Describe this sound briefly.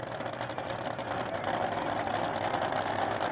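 Supercharged nitromethane Top Fuel dragster engines running during burnouts at the starting line.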